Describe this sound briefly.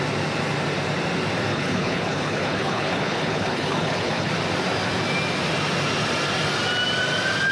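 A CNC router's spindle motors whining over steady routing noise as the machine cuts a wooden door panel.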